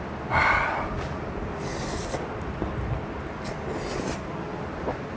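Close-miked eating sounds of a person chewing steamed whole squid: a breathy burst about half a second in, then two short hissing sounds near two and four seconds over soft, uneven mouth noises.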